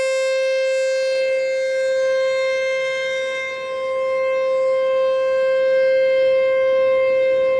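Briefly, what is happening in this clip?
American Signal T-135 rotating warning siren sounding its alert signal: one steady, unwavering tone with strong overtones, swelling and fading slowly as the horn turns toward and away.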